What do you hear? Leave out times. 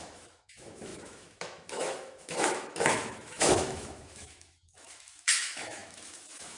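Cardboard box of bumper plates being opened: plastic packing straps cut and pulled off and the cardboard torn and handled, a string of sharp ripping and knocking noises.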